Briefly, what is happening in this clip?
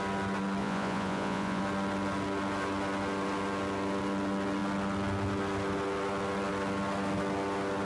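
Airboat's engine and air propeller running at cruising speed: a loud, steady drone with only small shifts in pitch.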